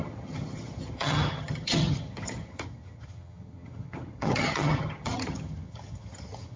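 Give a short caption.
Plastic push-pin rivets popping out one after another as the interior trim panel of a Mercedes Sprinter's rear door is pulled off by hand.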